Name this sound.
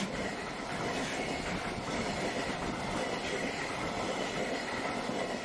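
freight train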